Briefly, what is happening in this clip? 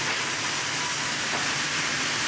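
Industrial vertical band saw running steadily as it resaws a log into slabs: a constant, even rushing noise with a faint steady hum underneath, with no pauses or knocks.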